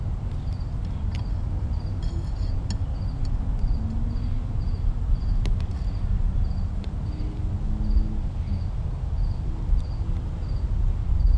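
A cricket chirping steadily, a short high chirp repeating about one and a half times a second, over a low rumble with a few faint clicks.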